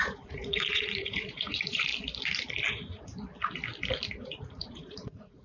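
Pan gravy poured from a saucepan over chicken thighs in a glass dish: a splashing, trickling pour that starts about a second in and lasts around two seconds, then a few light clicks.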